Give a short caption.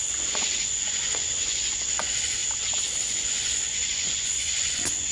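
Night insects, crickets, chirring steadily in a constant high trill, with a few faint short clicks scattered through it.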